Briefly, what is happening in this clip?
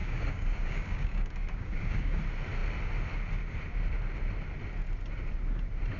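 Wind buffeting the microphone over the steady rush of water past a moving catamaran's hulls and wake.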